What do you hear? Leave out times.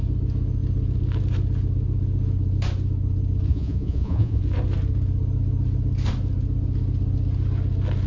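Steady low drone of the fishing boat's engine, with a few short knocks and scrapes.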